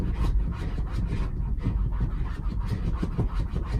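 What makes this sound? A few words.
pet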